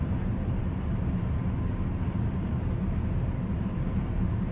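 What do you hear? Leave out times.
John Deere combine harvester running steadily at working speed, its engine and machinery making a continuous drone while the unloading auger empties grain into a trailer.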